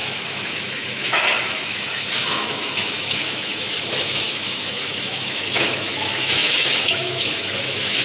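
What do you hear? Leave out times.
Food coating machine running: its rotating stainless-steel pan tumbles a batch of snack pieces against a fixed scraper blade. The sound is a steady rattling rush with a high, slightly wavering whine and a few short knocks.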